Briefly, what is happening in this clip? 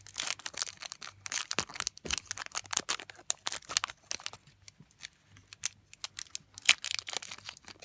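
Pokémon trading-card booster pack's foil wrapper being handled and torn open by hand, with a dense, irregular crinkling and crackling that goes on almost without a break.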